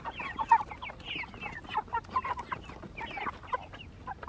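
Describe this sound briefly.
A flock of eight-week-old Cornish Cross meat chickens calling all at once: many short, overlapping calls.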